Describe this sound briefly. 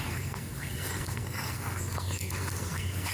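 Footsteps on the ground.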